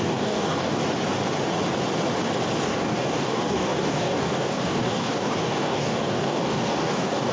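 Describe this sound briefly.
The Rhine Falls, a wide waterfall on the Rhine, rushing steadily: an even, unbroken wash of falling and churning white water.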